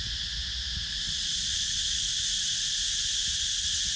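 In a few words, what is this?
cicada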